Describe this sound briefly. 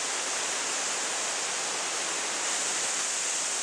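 Waterfall: a loud, steady rush of whitewater pouring over rock ledges.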